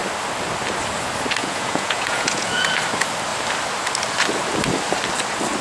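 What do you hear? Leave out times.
Scattered footsteps on grass over a steady outdoor hiss.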